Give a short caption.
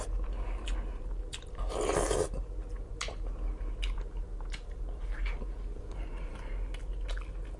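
Close-up mukbang eating sounds.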